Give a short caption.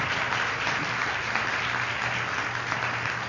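Theatre audience applauding, many hands clapping steadily.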